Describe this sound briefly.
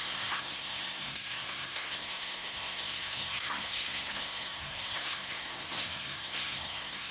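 Self-adhesive PVC interior film crackling and rustling as it is pulled and pressed by hand around the ridges of a fluted wooden panel, over a steady hiss.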